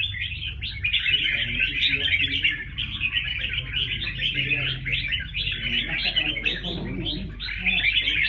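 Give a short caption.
Many small caged songbirds chirping and twittering at once, a dense, unbroken high-pitched chatter.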